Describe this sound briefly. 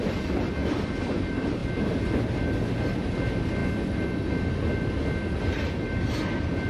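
Freight train's open-top cars rolling past close by: a steady rumble of steel wheels on rail, with clickety-clack over the rail joints and a thin, high wheel squeal.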